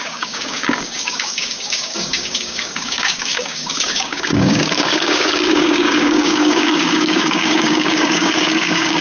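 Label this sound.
running water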